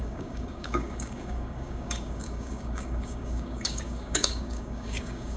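Close-up chewing and biting of a hard, thick deep-fried puri, with about five sharp crunches spaced through the chewing, over a steady low hum.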